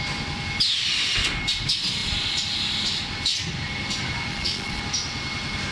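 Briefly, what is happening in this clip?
Automatic 3-cavity PET bottle blow-molding machine cycling, with a steady hum and pneumatic clacks.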